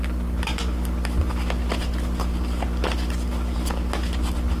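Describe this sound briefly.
A deck of oracle cards being shuffled by hand: soft rustling and scattered sharp card clicks, a few louder ones, over a faint low steady hum.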